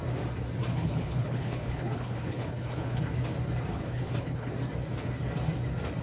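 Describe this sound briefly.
1957 Blackstone 350 automatic washer running with a steady low motor hum and water sounds from the tub while the agitator is at rest.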